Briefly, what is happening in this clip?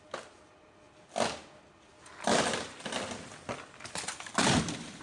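Axe blows into a tree branch.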